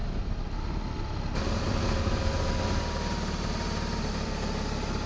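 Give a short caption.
BMW R1200 GS flat-twin engine running under way, mixed with steady wind and road noise on the bike-mounted camera's microphone.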